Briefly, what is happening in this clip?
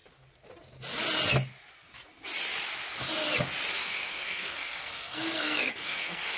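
Electric power tool working wood at a carpenter's bench in three runs.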